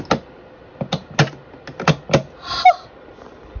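Push-button lids on clear plastic airtight food storage containers being pressed down, clicking sharply about seven times in quick pairs. A short noisy burst comes a little before the three-second mark.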